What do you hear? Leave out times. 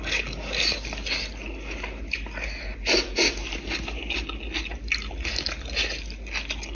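Close-miked chewing and mouth sounds of a person eating steamed fish, noodles and lettuce, with short sharp clicks now and then, over a steady low hum.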